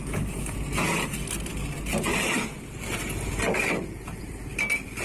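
A heavy diesel engine running low and steady, with several short crunching, scraping bursts over it.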